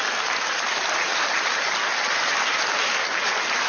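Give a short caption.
Theatre audience applauding, with many hands clapping steadily.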